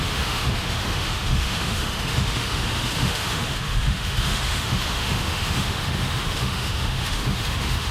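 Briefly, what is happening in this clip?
Heavy rain hitting a car's roof and windscreen, heard from inside the car as a dense steady hiss, with a steady low rumble underneath.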